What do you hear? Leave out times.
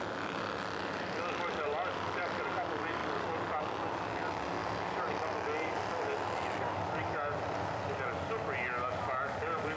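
A field of Bandolero race cars, each with a small single-cylinder Briggs & Stratton engine, buzzing around the track together, loud and steady.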